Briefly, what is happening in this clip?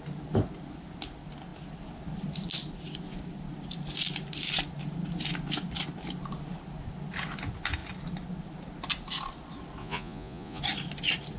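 Scattered sharp clicks and taps of small plastic bottles, caps and tubes being handled, opened and set down on a stone countertop beside glass dishes, with softer ticks in between over a faint steady room hum.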